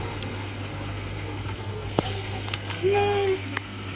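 A steady low hum under faint murmuring voices. About three seconds in, a person makes a short, level hum.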